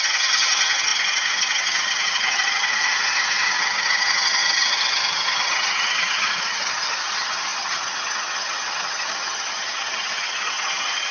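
OO gauge model train running on Hornby track, its wheels rattling and clattering over the rails and points. Loudest as it passes in the first half, then settling to a steadier, slightly quieter rattle.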